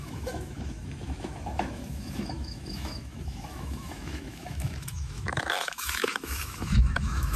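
A wheelbarrow being pushed through tall grass, its wheel rumbling and the grass rustling. Near the end a heap of rambutan fruit is tipped from a woven tray into the wheelbarrow, landing with a loud thump and a few knocks.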